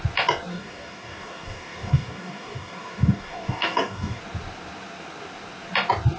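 Computer mouse button clicking three times, each a quick press-and-release pair, about half a second, four seconds and six seconds in, against a near-silent background with faint low thuds.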